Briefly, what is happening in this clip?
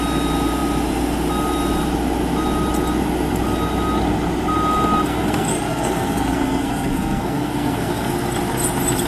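Case TV380 compact track loader's diesel engine running steadily as it pushes dirt.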